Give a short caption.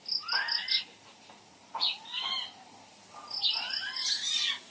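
Birds calling and singing in trees.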